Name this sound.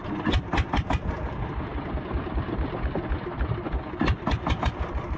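boat engine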